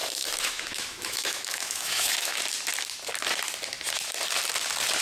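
A thin plastic protective wrap crinkling as a new laptop is slid out of it, in a dense run of quick crackles.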